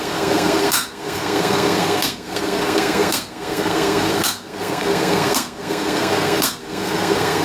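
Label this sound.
hammer on anvil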